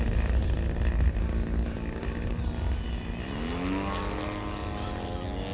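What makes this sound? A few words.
model airplane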